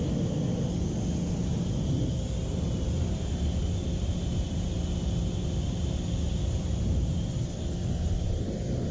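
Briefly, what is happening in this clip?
Pressure washer running steadily with a motor hum while its wand sprays a jet of water onto a car's bodywork, rinsing it off. There is a hissing spray throughout.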